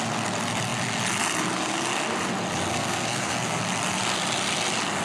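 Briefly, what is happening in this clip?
Several demolition derby cars' engines running loudly together, revving up and down.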